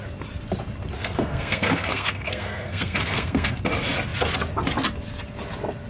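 Paper and plastic packaging rustling and crinkling in irregular bursts as it is handled inside a cardboard box, with a few sharp crackles.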